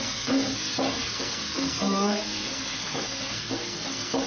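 Sliced onions sizzling in hot oil in a metal pot, with a steady hiss, while a spatula stirs and scrapes across the pot in repeated short strokes. The onions are at the golden-brown stage of frying.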